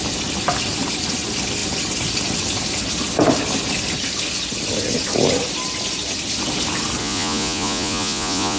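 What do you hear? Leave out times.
Pot of creamy soup simmering on the stove with a steady hiss, broken by a few sharp clinks of a metal wire whisk against the stainless pot.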